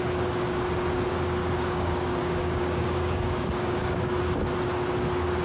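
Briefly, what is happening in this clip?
Steady drone of a refrigeration rack's condenser fans running, a constant hum over a low rumble. A few brief knocks of handling.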